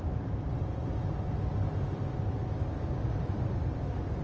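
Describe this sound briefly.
Steady low rumble of a car's engine and tyres on the road, heard from inside the cabin while driving.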